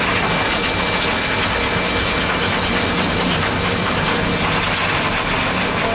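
Hose-type pet blower dryer running steadily, a rush of air with a faint steady high tone, blowing on a wet kitten's fur to dry it after its bath.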